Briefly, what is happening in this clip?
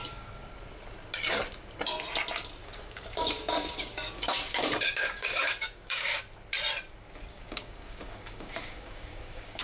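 A metal spatula scraping and knocking against a pressure cooker and a steel serving bowl as thick curry is tipped and scraped from one into the other.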